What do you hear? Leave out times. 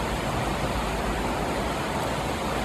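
Steady rushing noise of a fast-flowing, flooded river.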